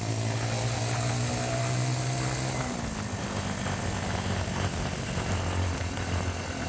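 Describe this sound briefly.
Single-cylinder engine of a Mutt Akita 125 motorcycle under way through a slash-cut exhaust freshly repacked with glass fibre packing.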